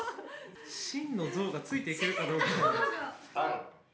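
Several people's voices exclaiming and chuckling with laughter.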